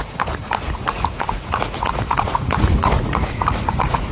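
A pony's hooves clip-clopping on a tarmac path at a trot, a quick run of sharp, uneven clicks.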